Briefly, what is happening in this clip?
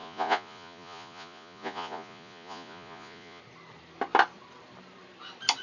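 Claw hammer tapping a small nail into a thin wooden strip on a plywood panel.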